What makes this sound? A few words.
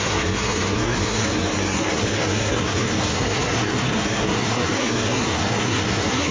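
waterfall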